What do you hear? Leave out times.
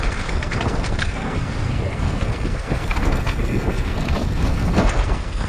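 Downhill mountain bike on a rough rocky trail: wind buffeting the microphone over the rumble and clatter of tyres on loose stone, with frequent sharp knocks from the bike taking hits.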